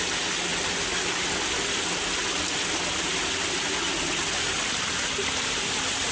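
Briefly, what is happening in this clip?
Rows of water jets spraying from nozzles in brick walls, a steady, dense hiss of spray falling on the wet ground and on a person walking through.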